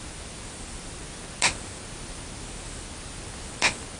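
Side cutters snipping through insulated power-lead wires, twice: two single sharp snaps, one a little before halfway and one near the end, with quiet between them.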